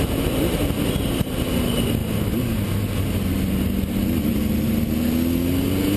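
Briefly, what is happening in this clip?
Yamaha DT 200R two-stroke single-cylinder motorcycle ridden hard on a track, heard onboard under heavy wind rush on the microphone.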